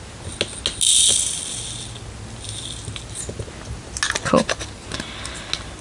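Diamond-painting drills (small resin rhinestones) poured into a little plastic storage compartment: a short rattling hiss about a second in that fades away over a second or so, with a few light plastic clicks around it.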